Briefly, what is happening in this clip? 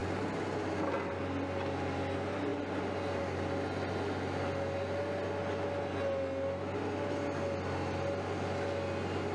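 Caterpillar M318D wheeled excavator's diesel engine running as the machine drives slowly past, a steady low drone with a sustained whine over it that wavers slightly in pitch.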